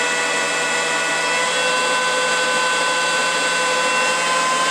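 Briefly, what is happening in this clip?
Makita 18-volt brushless cordless leaf blower running with a steady whine.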